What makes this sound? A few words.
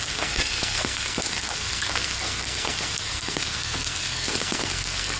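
rain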